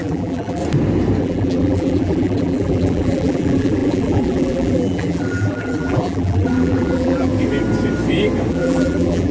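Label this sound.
backhoe loader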